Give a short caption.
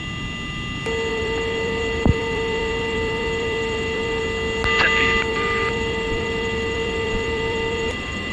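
Steady in-flight rumble inside a tanker aircraft with an electrical hum and a few fixed whining tones.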